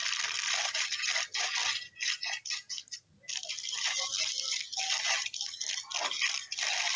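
Wrapping being torn and crinkled off a book by hand: dense crackling and rustling in long stretches with brief pauses, dying away shortly before the end.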